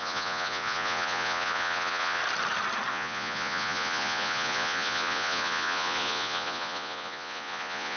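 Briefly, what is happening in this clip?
Clockwork motor of a Bassett-Lowke O gauge tinplate locomotive running, its gears grinding, with the train's wheels running along the rails. The sound swells and eases as the train moves round the layout.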